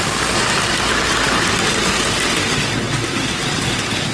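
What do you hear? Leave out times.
Model trains running on a layout: metal wheels rattling along the track, swelling several times as trains pass close by, among them a Fleischmann BR 64 tank locomotive.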